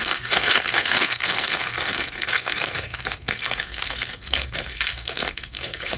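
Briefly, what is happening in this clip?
Hands working open the small wrapping of a pair of earrings.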